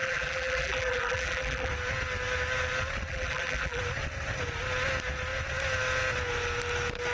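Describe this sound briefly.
Onboard sound of a racing sidecar outfit at full speed: the engine is held at high, steady revs over a rush of wind.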